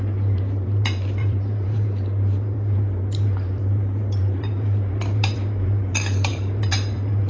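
Metal chopsticks and a metal spoon clinking and tapping against ceramic bowls while eating, a scatter of light clicks with the loudest near the end, over a steady low hum.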